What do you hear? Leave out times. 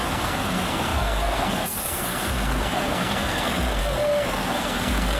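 Engine of a short school bus idling as the bus rolls slowly by, with a low, uneven throb.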